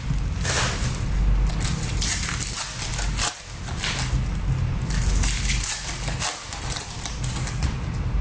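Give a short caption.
Foil trading-card packs being torn open and crinkled by hand: a continuous, irregular crackle of thin wrapper, over a low steady hum.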